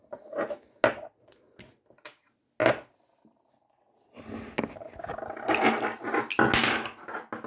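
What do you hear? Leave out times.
Handling noise from a small gold metal perfume travel atomizer and its cap: sharp knocks and clicks against the table.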